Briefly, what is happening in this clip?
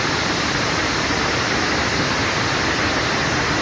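Heavy rain and floodwater rushing across a paved road: a loud, steady hiss of water.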